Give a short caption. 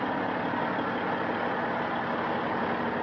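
Caterpillar 826C landfill compactor's diesel engine idling steadily.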